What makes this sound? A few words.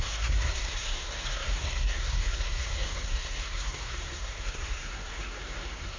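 flowing water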